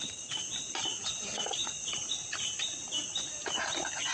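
Steady high buzz of forest insects with short chirps repeating every few tenths of a second, over light clicks and scrapes of spoons in plastic food containers, with a louder scrape near the end.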